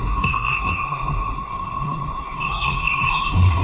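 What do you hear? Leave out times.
Steady, unbroken drone of a periodical cicada chorus, with a songbird singing series of short repeated chirps over it. Low rumble throughout.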